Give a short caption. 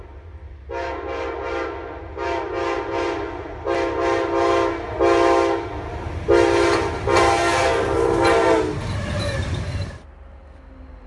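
An Amtrak P42 diesel locomotive's chord horn blows a run of about seven blasts, some long and some short, over the low rumble of the oncoming train. The train noise grows as it comes close.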